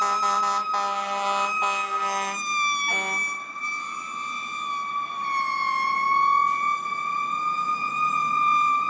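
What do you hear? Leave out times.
Fire truck siren falling slowly in pitch as it winds down.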